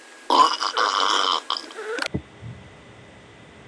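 A person burping loudly: one long, raspy burp lasting nearly two seconds, starting about half a second in.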